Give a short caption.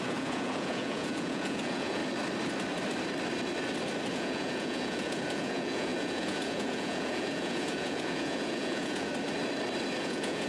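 Freight train of tank cars and boxcars rolling past at a grade crossing. The wheels rattle steadily and loudly over the rails, with no change through the passage.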